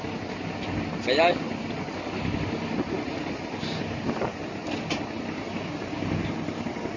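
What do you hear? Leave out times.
Boat engine running steadily with water rushing past the hull, with people's voices in the background.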